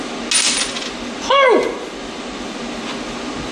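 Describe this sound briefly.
Small metal transmission parts clinking against each other a few times over a steady shop hum, with a short squeak falling in pitch.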